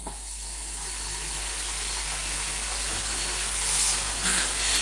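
A steady hiss of even noise with no words, slowly growing louder.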